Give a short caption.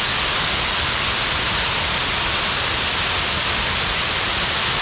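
Steady rush and splash of a curtain waterfall, many thin streams of water spilling over a rock ledge into a pool.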